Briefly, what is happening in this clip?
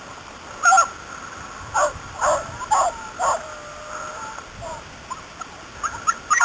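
Beagles baying as they run a rabbit.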